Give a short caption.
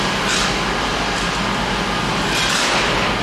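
Diesel multiple unit running with a steady low engine hum as it pulls away into a tunnel.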